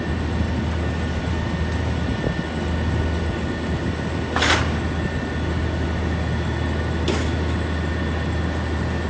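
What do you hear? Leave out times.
Rear-loader garbage truck running steadily, a low engine hum with a thin high whine over it, broken by occasional sharp clanks and knocks.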